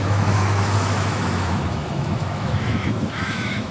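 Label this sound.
crow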